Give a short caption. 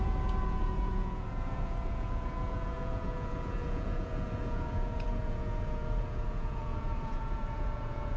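Airbus H125 helicopter's turboshaft engine and main rotor winding down after shutdown.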